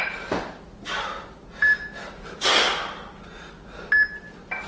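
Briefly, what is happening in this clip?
Hard breathing of a man doing two-arm kettlebell jerks.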